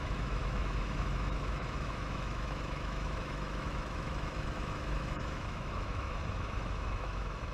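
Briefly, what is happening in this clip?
Royal Enfield motorcycle running steadily while being ridden.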